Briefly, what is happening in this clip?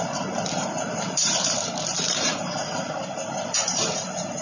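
Skin being torn and peeled by hand off a ripe palmyra palm fruit, giving irregular scratchy tearing and rubbing noises in short bursts.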